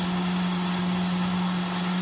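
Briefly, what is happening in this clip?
Slipform kerb machine running as it extrudes a concrete kerb: a loud, steady mechanical hum with one strong low tone that holds unchanged.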